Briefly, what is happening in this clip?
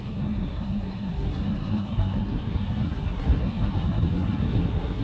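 Wind buffeting the microphone of a camera mounted on a moving road bicycle, a heavy low rumble that swells and eases throughout.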